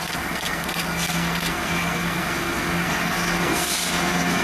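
Class 66 diesel locomotive running light, its two-stroke V12 diesel engine droning steadily and growing louder as it approaches. There are a few sharp clicks in the first two seconds and a brief hiss about four seconds in.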